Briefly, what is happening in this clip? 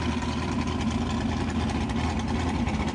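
Ford GT40 race cars' V8 engines idling steadily, a constant low engine note throughout, as one car rolls slowly by.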